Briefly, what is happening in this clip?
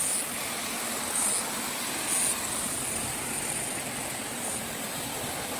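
A stream's current rushing steadily, an even wash of noise, with a thin steady high whine above it.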